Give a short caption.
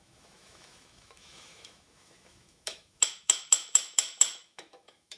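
Light metal-on-metal tapping on the fan shaft assembly as a seal retainer is tapped home.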